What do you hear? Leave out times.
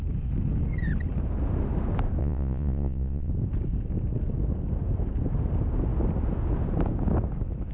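Wind buffeting the microphone of a mountain-bike-mounted camera at speed, mixed with tyre noise on a dirt trail and a few sharp knocks from the bike over bumps.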